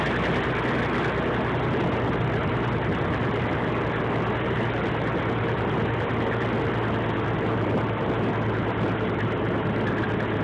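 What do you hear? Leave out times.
The engine of a 1927 Ahrens-Fox fire engine running steadily as the truck drives along a road.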